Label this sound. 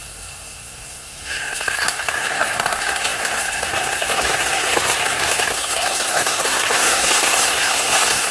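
frying food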